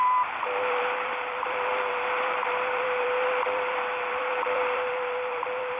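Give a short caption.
WWV time signal on 10 MHz shortwave, heard through a portable radio's speaker under steady static hiss.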